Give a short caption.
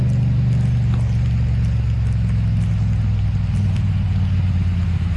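Yamaha MT-07's parallel-twin engine running at low, steady revs while riding on a wet road.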